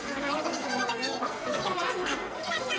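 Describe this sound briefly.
Chatter of several voices talking over one another, some of them high-pitched.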